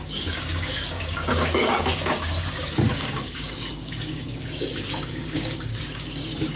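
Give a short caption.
Tap water running steadily into a kitchen sink as soaped plates are rinsed by hand under the stream, the splashing changing as the plates are turned and rubbed.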